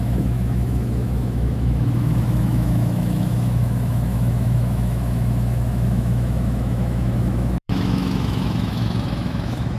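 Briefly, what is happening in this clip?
Roots RD 180 ride-on power sweeper running, its engine a steady, even hum as it sweeps along the kerb.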